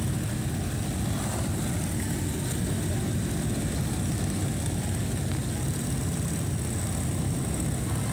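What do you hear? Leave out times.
A column of touring motorcycles riding slowly past, their engines running together as a loud, steady low drone.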